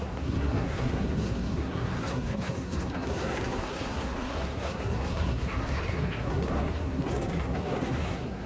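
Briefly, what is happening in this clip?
Freight train of autorack and boxcar cars rolling past: a steady, loud rolling noise with the wheels clicking over rail joints.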